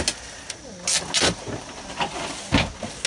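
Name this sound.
handling noise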